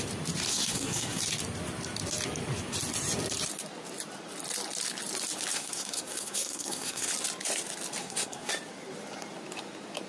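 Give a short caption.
A small foil packet crinkling and being torn open by hand, with many short crackles and rustles.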